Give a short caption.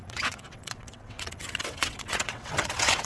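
Clear plastic transfer tape being peeled back off a vinyl decal, crinkling and crackling irregularly throughout as hands handle the sheet and rub the decal down against the van's painted panel.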